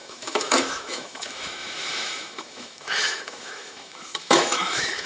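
Spanner clicking and knocking against a small bolt on a metal cover plate as it is worked by hand, with one sharp, loud knock about four and a half seconds in.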